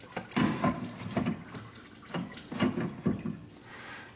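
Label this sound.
pliers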